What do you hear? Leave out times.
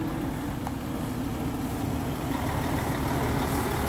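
Diesel engine of a heavy truck pulling a dump trailer, running steadily as it drives slowly past on a dirt road, growing gradually louder.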